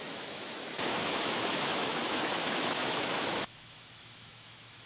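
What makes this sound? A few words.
river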